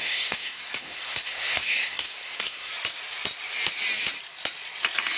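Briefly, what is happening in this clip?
Hand hammer striking a steel cleaver blade, cut from a tractor disc, on an anvil.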